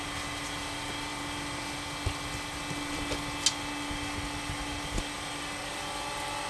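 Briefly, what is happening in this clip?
Home-made hydraulic press's pump running with a steady hum, with a few knocks early on as wax chunks are handled.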